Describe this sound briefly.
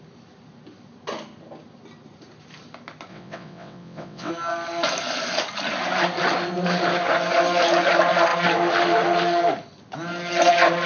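Stick blender running in soap batter in two bursts.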